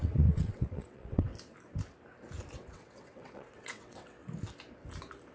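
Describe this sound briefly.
A person biting and chewing fried chicken, with wet mouth sounds and sharp little crunches in an irregular rhythm.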